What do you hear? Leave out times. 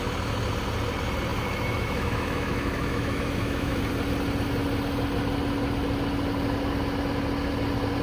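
Fire engine's diesel engine running steadily, with a steady droning tone over it.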